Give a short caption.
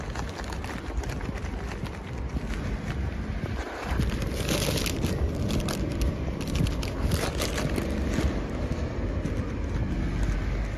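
Wind rumbling on the microphone while walking.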